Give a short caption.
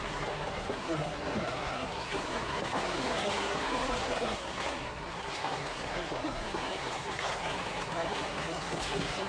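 Water splashing and churning around a canoe's hull and paddles as an orca rolls against the side of the canoe.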